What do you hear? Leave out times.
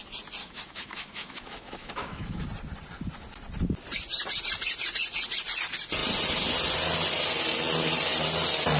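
Car-detailing sounds in quick succession.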